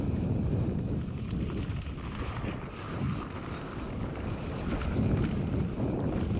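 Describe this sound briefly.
Wind rushing over the microphone as a downhill mountain bike descends at speed, with the tyres rumbling over rough ground.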